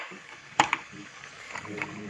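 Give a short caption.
Potato-leaf soup simmering in a metal pot with a steady bubbling hiss.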